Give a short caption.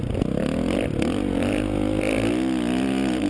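Dirt bike engine revving up and down again and again as the rider accelerates and eases off.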